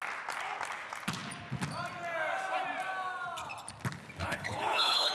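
A volleyball being struck again and again in a rally: sharp slaps of hands and arms on the ball, mixed with players' shouts.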